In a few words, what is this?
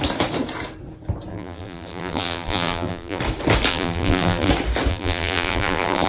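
wrapping paper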